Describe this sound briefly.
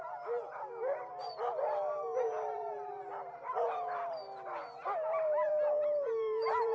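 Several dogs howling together in overlapping, wavering howls, mixed with short yips.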